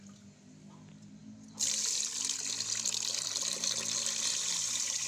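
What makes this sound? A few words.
rice washing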